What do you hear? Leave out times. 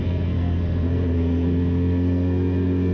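A vehicle's engine running at a steady drone, its note slowly rising and falling with speed.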